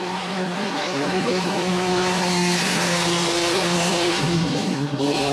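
Race car engine running hard on a wet circuit, getting louder as the car comes closer, with a hiss over the engine note. About five seconds in, the engine note changes sharply.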